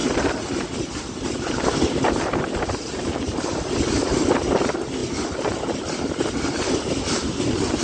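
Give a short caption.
Freight train of pocket wagons carrying lorry trailers rolling past close by: a steady rumble of steel wheels on the rails, with scattered knocks from the wheels and wagons.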